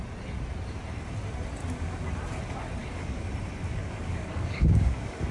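Low, steady rumble of idling vehicles, with one sharp thump about four and a half seconds in.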